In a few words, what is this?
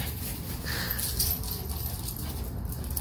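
dog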